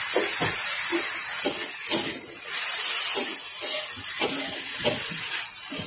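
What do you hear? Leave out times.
Shredded carrots and vegetable strips sizzling in a hot steel wok with a steady hiss, while a metal spatula tosses them, scraping against the pan now and then.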